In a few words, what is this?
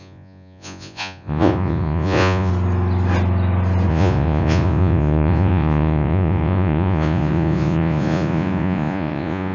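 motor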